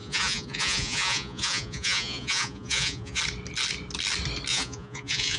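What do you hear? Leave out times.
Torque wrench ratcheting in short strokes while tightening the bolts of a jet-ski engine's lower cover, set to its lowest torque for the first tightening pass. A few spaced strokes come first.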